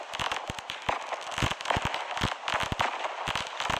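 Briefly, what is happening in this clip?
Zero Hour vertical firework cake firing shot after shot: a dense, irregular string of launch thumps and bursts over a constant crackle from the crackling stars.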